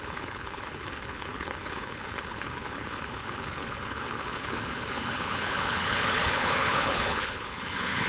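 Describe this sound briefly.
Traffic passing on a wet road.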